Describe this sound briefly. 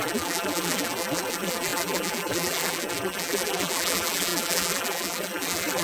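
Small fast-flowing stream rushing over a low step in its bed: a steady rush of churning white water.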